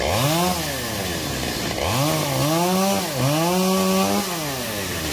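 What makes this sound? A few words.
chainsaw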